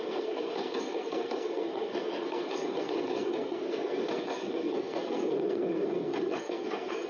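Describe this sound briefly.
JR Freight EF210 electric locomotive hauling unpowered Tobu N100 Spacia X cars past: a rumble that grows louder as the train draws near.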